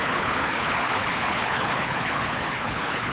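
Steady road traffic noise, an even rush of passing cars with no single vehicle standing out.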